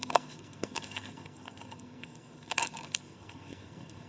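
A cleaver cutting the stalks off dried chillies on a wooden board: a few sharp knocks and crisp crinkles of the dry chilli skins. The louder ones come near the start and a little before the end.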